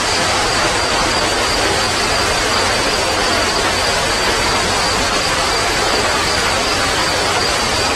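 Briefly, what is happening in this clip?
Insects trilling steadily, a rapid pulsing high-pitched buzz over a steady hiss of forest ambience.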